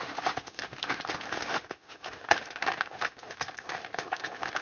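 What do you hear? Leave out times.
Close crinkling and rustling of things handled in a plastic cosmetic pouch.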